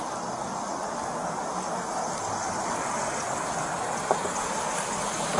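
Steady hiss of street and traffic noise picked up by a police body camera's microphone, with two faint clicks about four and a half and five and a half seconds in.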